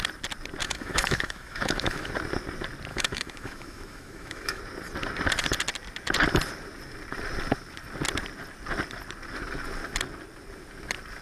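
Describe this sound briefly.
Mountain bike descending a dirt trail: the tyres rolling over dirt, with irregular knocks and rattles from the bike over bumps and roots.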